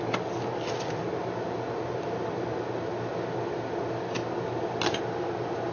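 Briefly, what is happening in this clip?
Steady fan-like hum in the room, with a few light clicks and paper handling as planner stickers and a small hand tool are worked on the page.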